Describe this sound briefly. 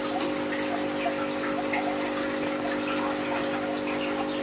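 Small planted aquarium with water bubbling and dripping in many small irregular splashes, over a steady hum.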